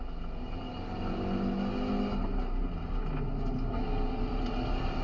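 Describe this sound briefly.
Seat Leon Supercopa MK1 race car's turbocharged four-cylinder engine at full throttle, heard from inside the stripped cabin: the pitch climbs and drops back again and again as the driver accelerates and shifts gears, with road and tyre noise underneath.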